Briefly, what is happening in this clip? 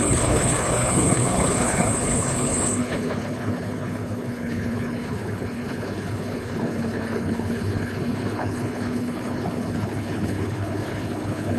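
Diesel engine of a loaded Mitsubishi Canter dump truck driving off over a gravel track, its pitch rising and falling several times as it pulls and changes gear.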